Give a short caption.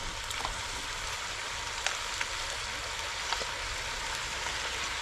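Chicken and tomato frying in a pot over wood embers: a steady sizzling hiss with a few faint pops.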